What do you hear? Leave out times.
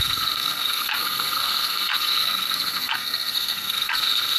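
Frogs calling: a steady chorus of fast pulsing trills.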